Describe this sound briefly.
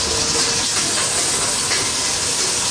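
Steady hiss of steam escaping from a row of aluminium pressure cookers on gas burners, as they vent past their weights at pressure.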